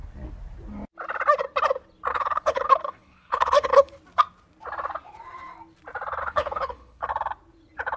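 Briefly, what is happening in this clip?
Domestic turkey tom gobbling over and over.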